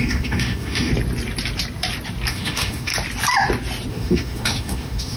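Four-week-old Old English Sheepdog puppies licking and chewing a snack out of a metal muffin tin: faint, irregular small smacks and clicks, with one short high squeak about halfway through.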